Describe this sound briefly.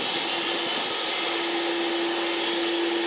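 A Boeing 747-400's General Electric CF6 turbofan engines running as the jet moves slowly along the ground: loud, steady jet noise with high-pitched whining tones on top.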